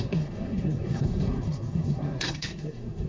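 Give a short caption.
Damp microfiber cloth in gloved hands wiping a chrome bathroom faucet, with scattered light clicks and knocks against the metal.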